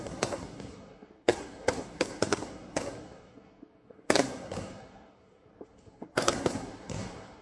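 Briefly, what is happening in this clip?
Riakeo Weapon X 77-shot consumer firework cake with 25 and 30 mm tubes firing.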